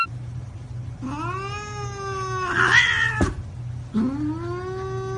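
A cat meowing in two long, drawn-out yowls, each rising at the start and then held, after a short rising call that cuts off just after the start. A steady low hum runs underneath.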